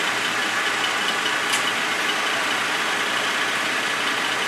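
Car idling at a drive-thru window, a steady even hum, with a sharp click at the very start and a fainter tick a couple of seconds in.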